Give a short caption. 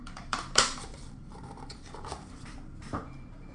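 Hockey card packs being opened and the cards handled: scattered sharp snaps and crinkles of the wrappers.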